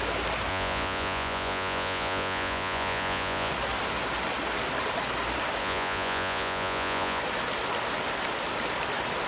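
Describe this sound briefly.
Shallow, fast river rushing over and around boulders in small rapids: a steady, even hiss of flowing water that neither swells nor breaks off.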